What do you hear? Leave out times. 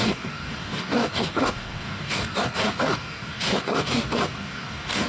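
A blade making quick back-and-forth sawing strokes, in about five short bursts of three to five strokes each.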